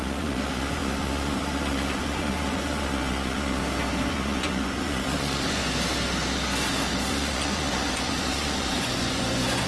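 Hydraulic excavator's diesel engine running steadily as the bucket digs out soil and sod, with a few short clinks about halfway through and near the end. The engine note shifts near the end as the bucket dumps its load.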